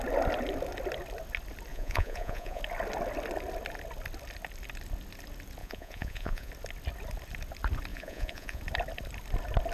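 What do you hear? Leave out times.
Underwater sound picked up by a camera held below the surface.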